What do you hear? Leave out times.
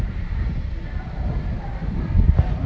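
Wind buffeting a camera microphone on a circling fairground ride.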